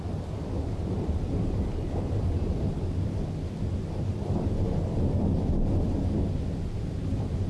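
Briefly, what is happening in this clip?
Thunder.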